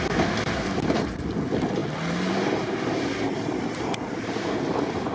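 Off-road 4x4's engine running as it drives the course, with a short rise in engine pitch about two seconds in. Wind buffets the microphone throughout.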